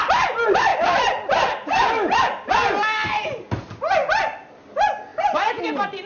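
A person's voice crying out in a fast string of short, yelp-like 'ah!' cries, several a second, breaking off briefly near the end.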